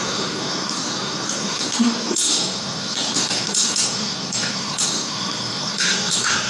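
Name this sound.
carabiner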